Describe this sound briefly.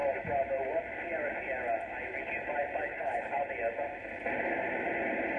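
Amateur radio receiver audio on the hall speakers: a steady hiss of static with faint, garbled voices in it while the station waits for the space station to answer.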